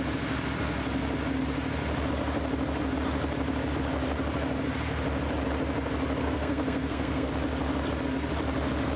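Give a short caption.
Passenger ferry's engines running steadily under way: a loud, even drone with a strong low hum.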